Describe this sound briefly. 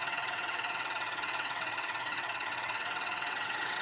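Siruba 737K industrial overlock sewing machine running steadily at high speed, a continuous mechanical whir with several high steady tones, as it overlocks the edge of a knit tape and folds it into a tube.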